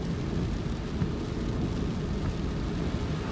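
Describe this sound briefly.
A car driving, with a steady low rumble of road and engine noise.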